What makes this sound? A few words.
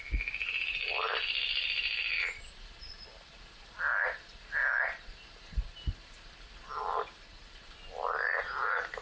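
frog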